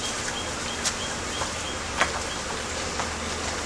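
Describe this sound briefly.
Honeybees buzzing around the hive entrances in a steady hum.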